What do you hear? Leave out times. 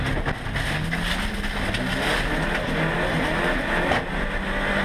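Race car engine heard from inside its cabin, revving up and down through gear changes and corners.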